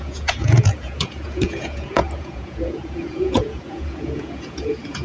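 Tarot cards being handled: a few light, irregular clicks and taps, the sharpest about two seconds in.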